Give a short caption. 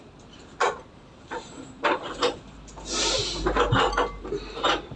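Spatula scraping and tapping against a glass mixing bowl while folding macaron batter: faint, irregular clicks and soft scrapes.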